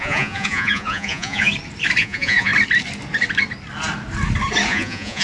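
Several budgerigars chattering: a busy, unbroken run of short high chirps and squawks.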